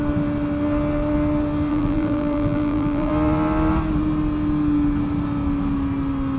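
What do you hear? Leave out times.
Kawasaki ZX-25R's 250 cc inline-four engine running at steady high revs while riding.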